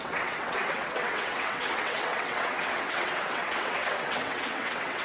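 Audience applauding, a dense steady clapping that starts right at the beginning and thins out near the end.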